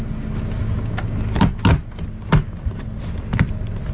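A few short sharp knocks and clicks from handling the corrugated plastic vent hose and its fittings, over a steady low hum.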